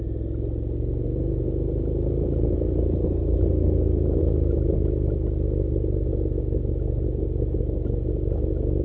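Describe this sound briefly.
Honda NC700 parallel-twin engine running as the motorcycle rides a gravel track, with some light clatter.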